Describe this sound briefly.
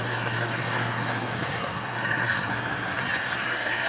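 Locomotive-hauled train of vintage passenger carriages rolling away along the track.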